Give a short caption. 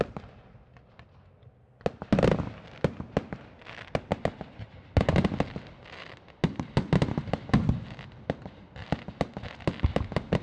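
Aerial fireworks going off.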